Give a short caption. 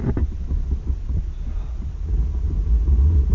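Steady low rumble on the microphone of a body-worn GoPro action camera, the noise of wind and of the camera rubbing against clothing and harness during a rappel.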